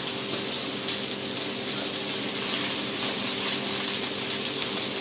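Crumb-coated chicken breasts frying in oil in a frying pan, a steady high sizzle, with a faint low hum beneath it.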